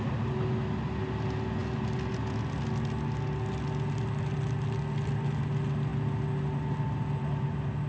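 A ferry's engine running steadily, a low drone with a steady hum above it that grows stronger about three seconds in.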